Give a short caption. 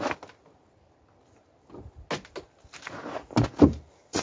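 Irregular thunks and knocks with rustling between them as things are shifted about and set down in a hatchback car's boot.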